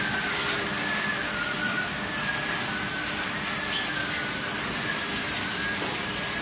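Polycarbonate sheet extrusion line running: a steady mechanical hiss and hum of machinery, with a high whine that wavers gently up and down in pitch.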